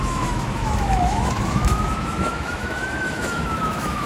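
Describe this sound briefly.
An emergency vehicle siren sounding a slow wail: each cycle sweeps up.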